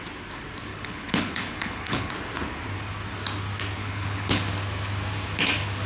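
Scattered light taps and clicks, with a few sharper knocks and a double knock near the end, as a Shake & Bake baking form and its lid part are handled on a countertop. A low steady hum comes in about halfway.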